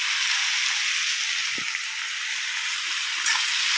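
Chopped tomatoes and onions sizzling in hot oil in a kadhai, stirred with a metal spatula: a steady frying sizzle, with a sharp tap of the spatula about three and a half seconds in.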